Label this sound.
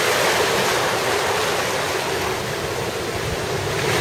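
ocean waves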